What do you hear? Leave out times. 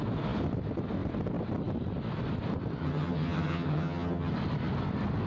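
Wind noise on the microphone of a moving motorcycle, over the steady running of its engine.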